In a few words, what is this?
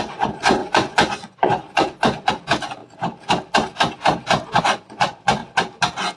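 knife chopping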